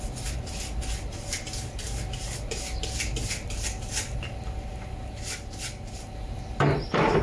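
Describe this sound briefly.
Plastic sprayer pump part being scrubbed with a small brush in a bucket of water: faint, irregular brushing and splashing strokes.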